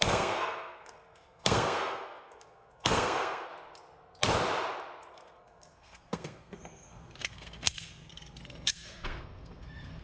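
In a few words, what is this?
pistol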